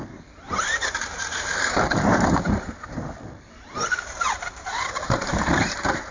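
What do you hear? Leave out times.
Arrma Kraton 4S RC monster truck's brushless electric motor whining in three bursts of throttle, each time rising in pitch as the truck accelerates.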